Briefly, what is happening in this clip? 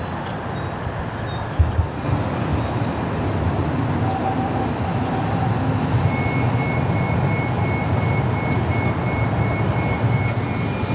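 Siemens S70 streetcar passing close by.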